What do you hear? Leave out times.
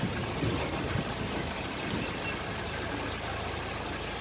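Safari 4x4 engine and road noise with wind on the microphone.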